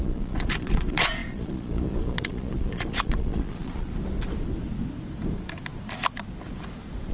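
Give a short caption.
Strong wind buffeting the microphone as a low, uneven rumble.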